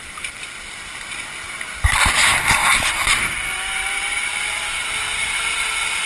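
Metal clanks of a zip-line trolley and carabiners on the cable about one and a half seconds in as a rider launches, then the trolley's pulley running steadily along the cable with a faint whir.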